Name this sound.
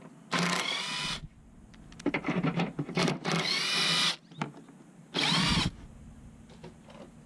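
power tool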